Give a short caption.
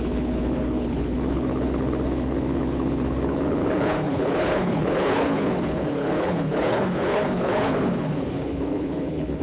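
Kawasaki Ninja 250 FI parallel-twin engine running through an aftermarket R9 H2 titanium exhaust.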